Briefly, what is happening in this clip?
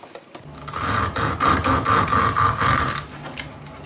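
Quick, repeated scraping strokes as whole horse mackerel are cleaned and scaled with a knife on a wooden cutting board.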